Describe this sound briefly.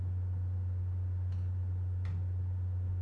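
Steady low hum with a faint hiss, unchanging throughout.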